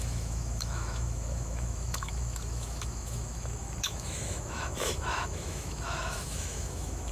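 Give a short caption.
A person eating with their hands: mouth sounds of chewing and short breathy gasps.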